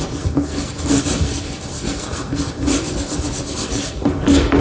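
Chalk writing on a chalkboard: a run of short scratching strokes as words are written, with louder strokes near the end.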